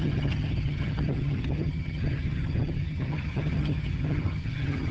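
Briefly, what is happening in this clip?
Mountain bike riding along a dirt forest trail: tyres rolling over the ground and the bike rattling.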